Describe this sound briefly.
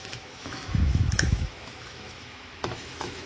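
Small handling noises on a tabletop: scattered light clicks and taps as metal watercolour paint tubes are picked through.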